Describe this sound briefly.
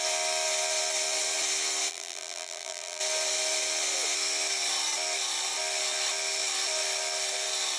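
A Ryobi 370 W belt and disc sander runs steadily as a laminated hardwood mallet handle is ground against its sanding belt.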